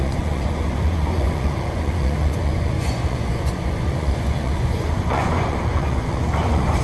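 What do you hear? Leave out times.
Heavy diesel machinery, a tracked excavator and a dump truck, running with a steady low engine rumble.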